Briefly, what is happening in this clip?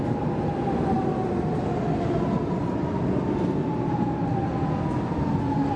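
Three-car Lisbon Metro train running into the station and slowing to a stop: a steady rumble of wheels on rail.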